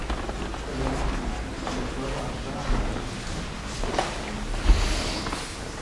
slow walk through rooms with different kind of wooden floors and parquet, aroundgoers and their steps, whisperings, plastic raincoats and plastic bags for umbrellas
18 May 2013, 14:59